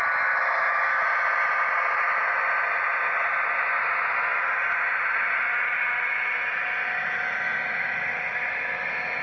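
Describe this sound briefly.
HO-scale Kato F40PH model locomotive running along the track with passenger coaches in tow: a steady whirr of its motor and wheels on the rails, fading gradually as the train moves away.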